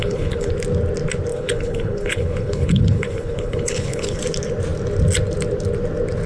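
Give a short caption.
Small wet clicks and smacks of a kitten chewing and licking soaked kibble, still not chewing well, over a steady low hum.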